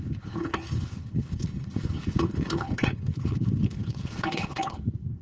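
Thin clear plastic bag crinkling and rustling as a new suspension control arm is worked out of it by hand, with a few light knocks in between.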